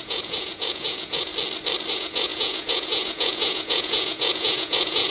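Toy steam-train chuffing sound, a steady rhythm of about four chuffs a second that starts and stops abruptly.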